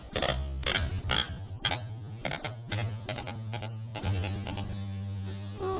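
Rubber balloon being rubbed and squeezed, giving a rapid, irregular run of short squeaks over a steady electrical hum. Near the end a pitched sound starts and falls in pitch.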